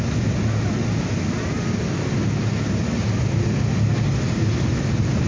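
Steady low drone of a city bus's engine and road noise, heard from inside the bus.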